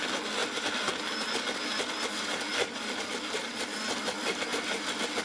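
Small personal blender running at full speed, its blades chopping hard chunks of lemongrass, onion, ginger and garlic in oil into a paste, with pieces clattering against the jar. The motor cuts off abruptly near the end.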